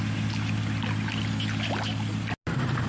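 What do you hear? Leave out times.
Footsteps splashing and squelching through shallow water and mud, over a steady low motor hum.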